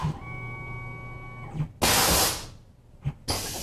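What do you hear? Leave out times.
Tormach PCNC 1100 CNC mill's automatic tool changer cycling: five short, loud hisses of compressed air, with steady motor whines between them as the carousel and head move.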